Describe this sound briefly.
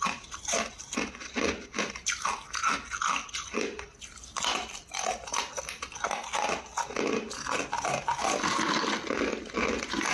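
Hard clear ice being bitten and chewed close to the microphone: a dense, continuous run of sharp crunches and cracks, with a few brief lulls.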